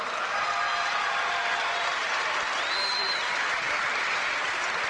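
Arena crowd applauding steadily between name announcements, with faint voices and a brief high tone about halfway through.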